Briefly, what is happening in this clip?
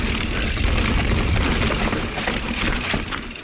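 Mountain bike ridden fast down a dirt forest trail: steady tyre noise on the ground with frequent knocks and rattles from the bike over bumps, under a low rumble of wind on the microphone.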